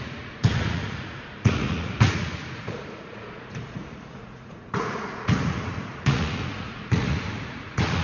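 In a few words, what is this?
basketball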